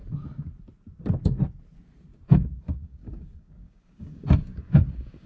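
Plastic interior trim panels of a car knocking and clicking as they are handled and fitted back into place: a handful of sharp knocks spread over a few seconds.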